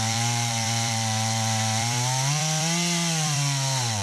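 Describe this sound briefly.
A chainsaw runs at a steady high speed.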